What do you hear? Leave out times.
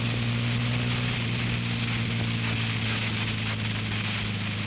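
Honda Grom MSX125's small single-cylinder four-stroke engine running steadily at speed.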